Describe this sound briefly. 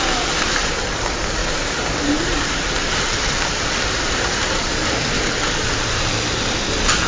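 Chopped amaranth (thotakura) leaves frying in oil in a pan, a steady sizzle.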